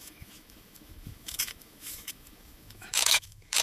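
Kitchen knife slicing through a red onion onto a stone slab: faint, scattered cutting ticks and crunches. Near the end come two short, louder rustling noise bursts.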